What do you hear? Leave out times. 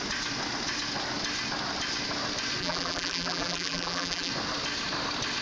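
Plastic bag-making machine running continuously.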